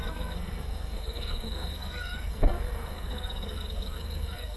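A lull in a fireworks display, broken by one sharp firework bang a little past halfway. Faint short calls and a steady high pulsing chirr sit in the background.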